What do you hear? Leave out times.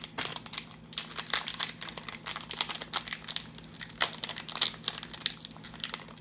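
Silver foil wrapper of a trading-card pack being torn open and peeled off by hand, with irregular crinkling and tearing of the foil.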